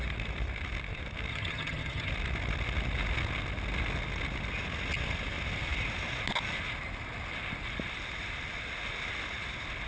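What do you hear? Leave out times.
Steady rumble and rush of a moving cable car cabin and the wind around it, heard from inside the cabin, with a few sharp clicks.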